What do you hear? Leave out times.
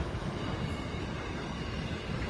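Long freight train of container and open wagons rolling past: a steady rumble of wheels on rail.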